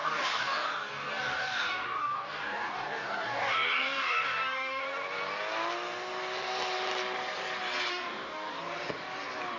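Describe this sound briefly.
Drift cars' engines revving up and down again and again, with tyre squeal and skidding.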